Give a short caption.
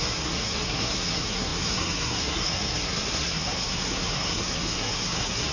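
Helicopter in steady flight: engine and rotor running loud and unchanging, with a thin steady high whine above the low rumble.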